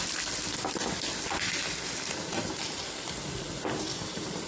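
Hot cooking oil sizzling faintly in a frying pan, with a few sharp crackles and pops spread through.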